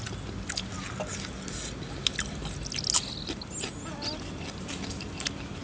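Mouth sounds of people eating with their hands: chewing, with scattered short clicks and smacks, over a steady low rumble.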